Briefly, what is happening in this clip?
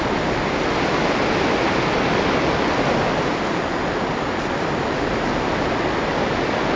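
Steady rush of air over an RC plane's onboard camera in flight, an even noise with no clear motor tone standing out.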